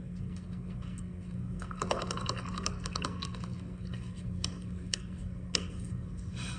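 Small clicks and rattles of paintbrushes being handled, a quick run about one and a half seconds in and a few single clicks later, over a steady low hum.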